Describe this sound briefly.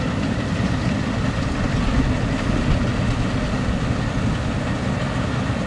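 Bizon Z056 combine harvester at work cutting grain: its diesel engine and threshing machinery drone steadily.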